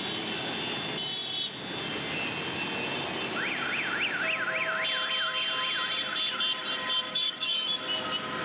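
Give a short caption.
A column of motorcycles riding past on a wet street, engines running over the hiss of tyres.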